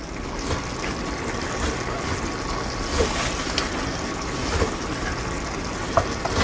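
Cream sauce simmering in a skillet as it reduces: a steady soft bubbling hiss with a few faint small pops.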